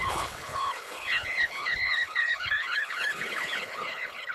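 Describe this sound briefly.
A flock of gulls calling.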